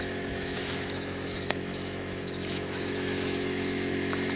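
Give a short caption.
A steady low hum made of several even tones, like a small running motor, with a faint, fast, regular chirping above it and a few light knocks and clicks.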